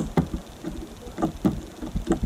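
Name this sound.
slime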